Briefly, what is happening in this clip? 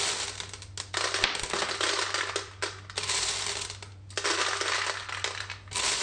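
Glass marbles clattering into a plastic paintball hopper, poured in by the handful, about eight pours one after another with short pauses between as more are scooped from the bucket.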